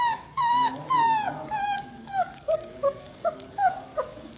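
Three-week-old puppy whimpering: a run of high whines that each slide down in pitch, the first few long, then shorter, quicker squeaks.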